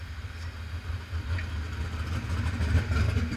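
A car driving past on the pit road, its engine getting louder toward the end, over a steady low rumble.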